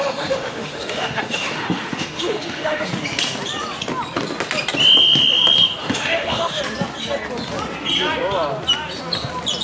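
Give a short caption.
Floorball game: players' voices calling and shouting over sharp clacks of sticks and the plastic ball.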